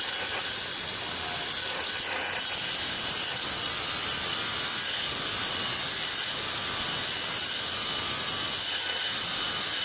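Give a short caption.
Handheld electric marble cutter with a diamond blade, water fed onto it, cutting through a marble slab: a loud, steady high-pitched whine over a hiss.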